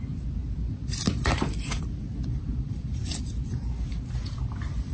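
Hard plastic card holders clicking and tapping against each other as a stack of cased sports cards is handled and swapped, with two sharper clicks about a second in and a few faint ticks after, over quiet room tone.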